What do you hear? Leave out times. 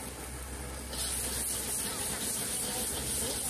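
Noodles sizzling as they are stir-fried in a wok, with frequent irregular clinks and scrapes of a metal ladle against the wok. The gas burner under the wok runs with a steady low rush.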